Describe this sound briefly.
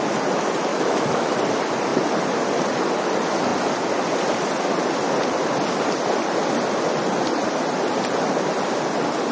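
Steady rushing of the Virgin River's water flowing through the canyon.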